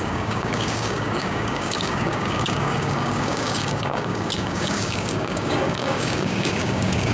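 A person eating panta bhat, soaked rice, with fried vegetables and fish: scattered soft clicks and smacks of eating and chewing over a steady low hum.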